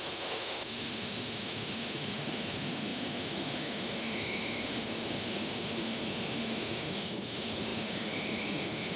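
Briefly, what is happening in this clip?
Compressed-air spray gun with a cup beneath it, spraying the final coat of varnish onto pine panelling: a loud, steady hiss of air and atomised finish.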